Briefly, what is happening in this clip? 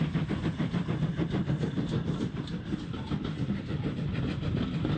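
GWR 14xx-class 0-4-2 tank locomotive No. 1450 working a passenger train past at speed: its rhythmic steam exhaust beats give way to the coaches' wheels clattering over the rail joints.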